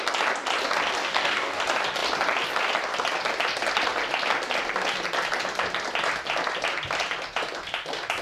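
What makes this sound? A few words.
applause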